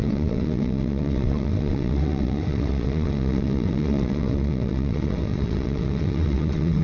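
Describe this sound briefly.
Cabin noise inside a Boeing 737-800 rolling on the ground after landing: a steady low rumble of engines and wheels.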